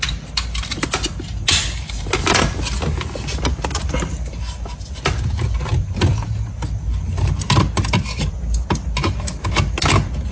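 Plastic SMG shifter trim plate of a BMW E46 M3 being handled and fitted: irregular clicks and taps of plastic on plastic, with a few sharper clicks.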